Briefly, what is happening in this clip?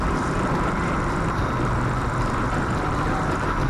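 Steady, loud road noise of a car cruising at highway speed, heard from inside the cabin: engine, tyres and wind together, with no distinct events.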